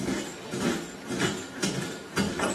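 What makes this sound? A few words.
radiator fitting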